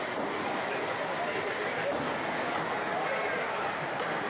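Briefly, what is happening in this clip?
Steady whirring hiss of beetleweight combat robots' spinning weapons in the arena.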